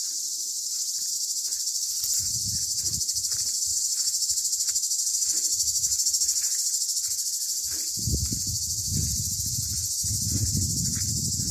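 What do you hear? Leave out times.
A chorus of cicadas, an unbroken high-pitched buzz.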